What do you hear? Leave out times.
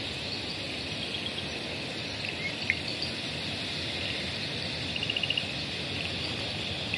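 Dusk insect chorus: a steady high-pitched trilling, with short chirps scattered through it.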